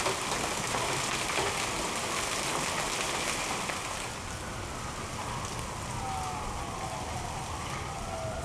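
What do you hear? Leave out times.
Gumball-sized hail and rain pelting puddled pavement: a dense hiss with sharp clicks of single hailstones striking.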